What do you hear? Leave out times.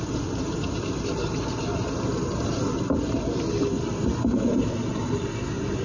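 Tap water running steadily into a sink basin while a makeup brush is rinsed and squeezed out under it.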